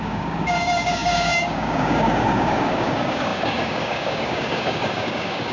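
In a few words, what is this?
diesel locomotive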